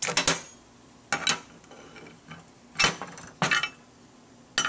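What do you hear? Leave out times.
Metal fuel line fittings clinking and clicking against an aluminum fuel filter base as they are handled and threaded on by hand. About a dozen irregular sharp clinks, some single and some in quick clusters.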